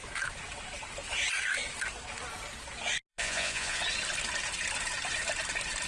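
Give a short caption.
Steady trickling and rushing of a shallow forest stream.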